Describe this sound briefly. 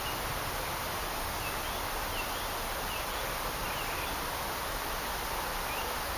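Steady outdoor background hiss with faint, short high-pitched bird chirps scattered through it.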